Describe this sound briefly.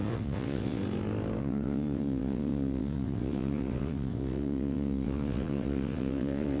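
Small motorcycle engine heard onboard, its pitch rising and falling over and over as it accelerates out of turns and backs off into them.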